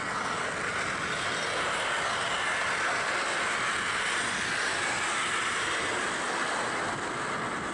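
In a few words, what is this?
jet airliner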